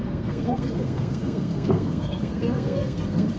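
Low background chatter of several people at a table over a steady low rumble, with one short click about one and a half seconds in.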